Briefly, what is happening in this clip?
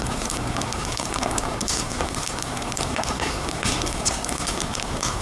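Mostly quiet.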